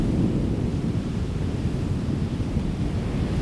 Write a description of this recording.
Sound of the waves, The weather is very hot, Circular stone coast, Zoom H2n MS +XY